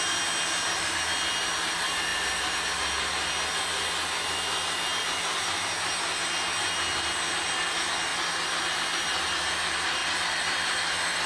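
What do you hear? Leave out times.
Blade MSR micro radio-controlled helicopter flying, its small electric motors and spinning rotor giving a steady whine.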